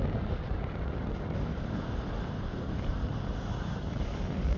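Jet engine noise from a KLM Boeing 777 rolling along the runway: a steady, low rumbling haze mixed with wind on the microphone.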